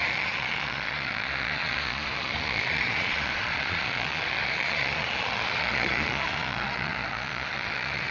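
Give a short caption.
Road traffic: cars passing with engine and tyre noise, swelling and fading as each goes by.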